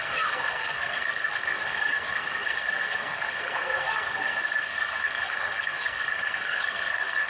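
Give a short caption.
A steady high-pitched whine runs throughout, with faint, distant voices now and then.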